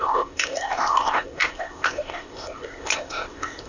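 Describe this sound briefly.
Close-miked eating sounds of rice and boal fish curry being eaten by hand: wet chewing, lip smacks and mouth clicks.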